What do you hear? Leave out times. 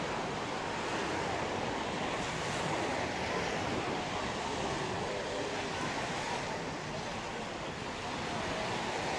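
Small surf breaking and washing up on a sandy beach.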